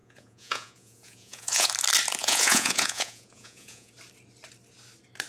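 Trading cards sliding and flicking against each other as a stack is flipped through by hand. There is a short click about half a second in, a rustle lasting about a second and a half around the middle, then a few light ticks.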